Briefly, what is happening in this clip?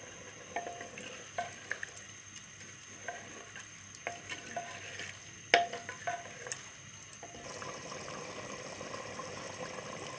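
Wooden spoon stirring meat and yogurt in an earthenware cooking pot, with scattered knocks of the spoon against the clay sides.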